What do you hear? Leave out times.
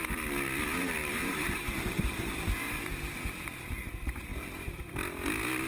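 A 450-class sport quad's four-stroke engine racing on a dirt motocross track, its pitch sweeping up and down over and over as the throttle is opened and rolled off through turns and onto jumps. Heard from a helmet camera, with low wind rush and a few sharp knocks from the track.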